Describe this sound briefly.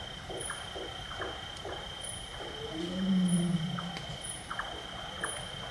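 Bengal tiger roaring.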